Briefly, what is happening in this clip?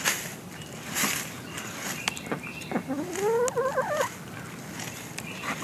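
Branches and leaves rustling and crackling as they are grabbed and pulled, with a few faint small-bird chirps.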